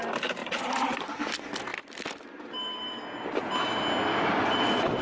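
Rustling and knocks, then a car's warning chime beeping about once a second from about halfway through, over a steady rush of air from the air-conditioning blower that comes up at the same time.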